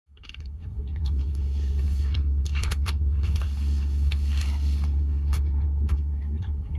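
A person chewing a bite of a soft peanut-butter protein bar with cookie pieces, small irregular wet clicks and crackles of the mouth, over a steady low rumble inside a car's cabin. It opens with a moment of dead silence before the chewing comes in.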